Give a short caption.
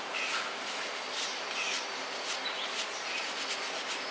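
A small handheld brush scrubbing the plush fur of a giant teddy bear in quick, repeated scratchy strokes.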